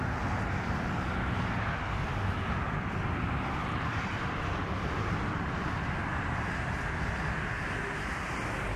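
Steady freeway traffic noise, an even wash of passing vehicles with no single event standing out.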